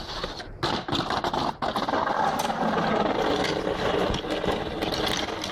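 Cardboard mango boxes and wooden pallets being handled on concrete: a long stretch of scraping and rattling with a few sharp knocks, the loudest near the end.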